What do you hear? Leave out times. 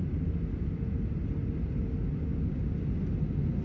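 Steady low rumble of an Airbus A321-200 airliner heard from inside the cabin.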